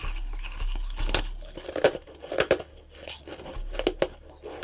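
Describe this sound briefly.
Close-miked biting and chewing of flaky, powdery frozen ice.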